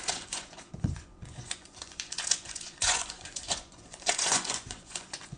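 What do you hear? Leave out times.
Plastic Topps baseball card pack wrappers being torn open and crinkled by hand, pack after pack, in irregular bursts.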